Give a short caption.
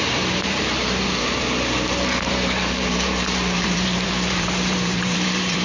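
Water running from a garden hose onto soil at the base of a fig tree, as an even hiss, over a steady low motor hum. A few faint clicks.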